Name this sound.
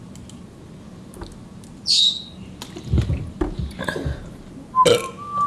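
whistling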